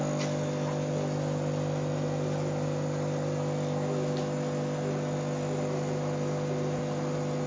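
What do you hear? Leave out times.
Steady hum of running aquarium equipment, such as the air pump and filter, with a faint hiss of bubbles streaming through the water.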